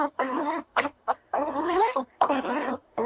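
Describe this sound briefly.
Squirrel chattering.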